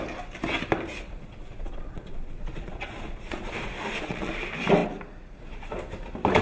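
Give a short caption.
Cardboard box being opened and handled, rustling and scraping, as a reel of electric floor-heating cable is taken out, with a few sharp knocks and clicks.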